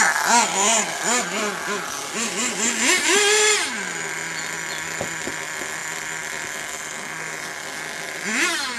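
Small glow-fuel engine of an HPI Firestorm nitro RC truck revved in a quick series of short blips, then held high for a moment before dropping to a steady idle about four seconds in. One more brief rev comes near the end before it settles back to idle.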